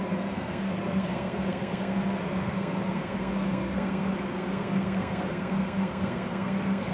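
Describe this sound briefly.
Inverter TIG welder (Multipro TIG 400D G-TY) and its WC 10L-SD water cooler switched on and idling: a steady low hum with fan hiss over it, unchanging throughout.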